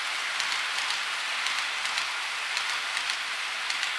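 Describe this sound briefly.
Model freight train's wagons rolling past on the track: a steady hiss of metal wheels on rail with faint scattered clicks, as a rake of JNR Chiki 7000 rail-carrying flat wagons goes by.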